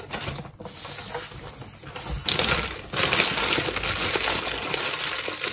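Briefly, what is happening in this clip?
Plastic mailer bag rustling as it is pulled away.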